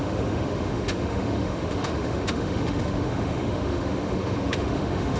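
Chewing and a few sharp mouth clicks from eating fries and fried fish, over a steady low hum inside a car.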